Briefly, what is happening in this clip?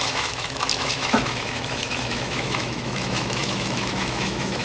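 Creamy spinach in a cream-and-parmesan sauce simmering in a skillet: a steady soft bubbling and sizzling, with a low steady hum beneath and a few sharp clicks now and then.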